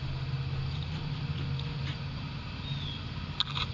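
An engine running steadily with a low, even hum. Near the end come a few light metallic clicks as the bent wrought-iron screen door grille is handled.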